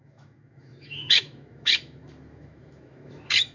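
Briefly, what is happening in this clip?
Javan myna calling.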